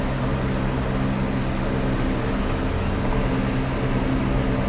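Steady low hum with an even hiss: continuous background machine noise in the room, with no distinct events.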